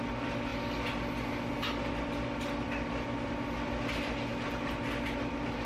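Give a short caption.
Steady machine hum with a few held tones over a low rumble, at an even level, with a few faint clicks.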